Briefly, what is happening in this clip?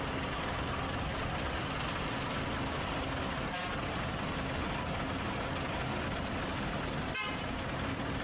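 Road traffic crawling in a jam: the engines of a bus, a lorry and cars running at low speed, with several short horn toots.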